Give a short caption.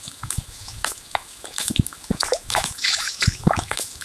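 Rain falling, with drops tapping sharply and irregularly close to the microphone, and barefoot steps squishing through wet grass and mud.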